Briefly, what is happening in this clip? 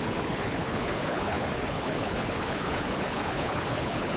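Rushing water of a swollen river pouring over rocks at a waterfall: a loud, steady, even rush that starts abruptly.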